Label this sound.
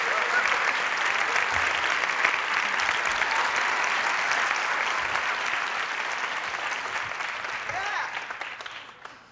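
applause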